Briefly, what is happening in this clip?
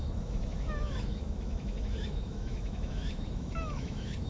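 A cat meowing.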